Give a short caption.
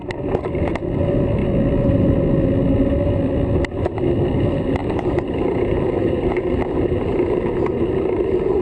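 Riding noise from a bicycle-mounted camera: a loud, steady rush of wind on the microphone and tyres on pavement, with a humming drone that drifts up and down with speed. A few sharp knocks come from bumps in the path.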